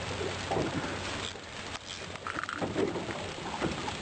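Heavy rain pattering on the water and the aluminium boat. Scattered knocks and rattles of the rod and reel being handled come through it.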